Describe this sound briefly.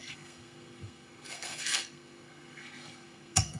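Kiwi pieces dropped into a plastic mini-chopper bowl, knocking against the plastic.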